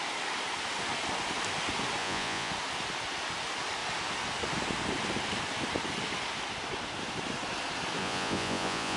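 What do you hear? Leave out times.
Small surf breaking and washing up a sandy beach, a steady rushing hiss.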